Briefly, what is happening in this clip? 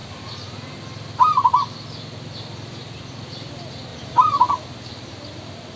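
Zebra dove cooing.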